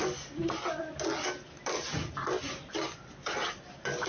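A spoon scraping and stirring semolina as it toasts in butter in a nonstick pan, in a run of short strokes about twice a second.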